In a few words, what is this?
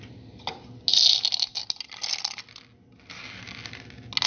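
corn kernels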